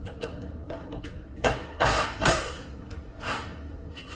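Electrical panel parts being handled: a series of separate light clicks and knocks, the two loudest close together about two seconds in.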